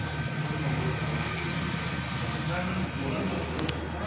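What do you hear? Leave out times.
Indistinct murmur of several men's voices in a small room, with no clear words, over a steady low hum.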